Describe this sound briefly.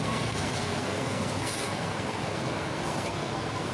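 Background road traffic: a steady rumble and hiss.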